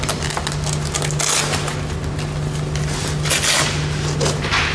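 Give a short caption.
Fabric storage bags rustling and crinkling in short, irregular bursts as they are pulled into a metal trolley frame and their straps fastened around its tubes.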